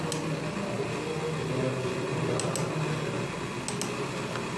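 Computer mouse clicking: three quick double clicks over a steady low background hum.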